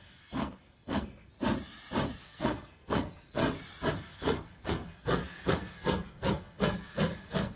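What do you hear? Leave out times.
Steam locomotive exhaust beats with steam hissing as an Ivatt 2MT 2-6-2 tank engine pulls away with a train.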